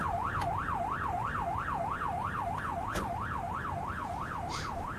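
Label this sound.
siren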